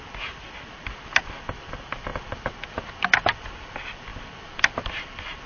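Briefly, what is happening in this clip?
Computer mouse clicking.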